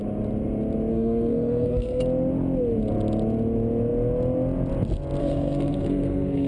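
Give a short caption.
Cadillac ATS-V's twin-turbo V6 heard from inside the cabin, accelerating hard with its note rising.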